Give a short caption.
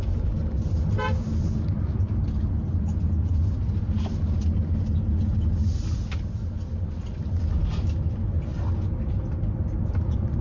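Steady low road and engine rumble heard inside a Hyundai Creta driving down a winding ghat road.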